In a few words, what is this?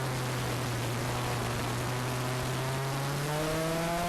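scooter engine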